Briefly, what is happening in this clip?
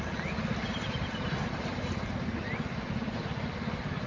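Loaded dump truck driving away along a dirt road, its engine a steady low rumble.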